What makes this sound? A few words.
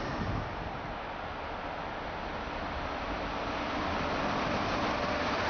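train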